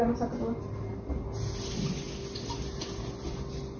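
Kitchen tap running into a sink, a steady rush of water starting about one and a half seconds in, as an item is rinsed under it.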